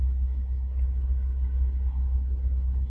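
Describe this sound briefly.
Steady low rumble of background noise.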